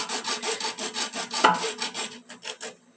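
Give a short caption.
Hacksaw cutting through a plastic toothbrush handle: fast, even back-and-forth strokes.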